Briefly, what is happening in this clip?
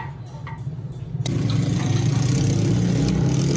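A few lumps of coal clink as they are dropped onto the forge fire.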